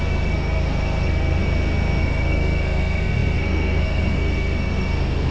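Steady drone of a news helicopter's engine and rotor heard from on board, a constant low hum with a thin, steady high whine above it.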